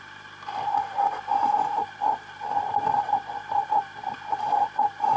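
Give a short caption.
Irregular knocks and rattles with a ringing tone, carried through an underwater camera rig as a conger eel and dogfish nose and tug at the bait canister on its bait pole.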